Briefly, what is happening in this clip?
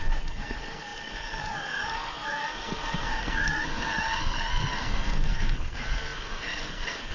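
Whine of an RC crawler truck's sensored brushless electric motor, rising and falling in pitch with the throttle as the truck crawls through grass and mud.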